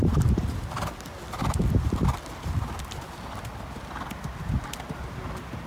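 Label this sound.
horse hooves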